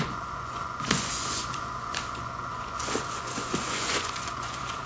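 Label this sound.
plastic sleeve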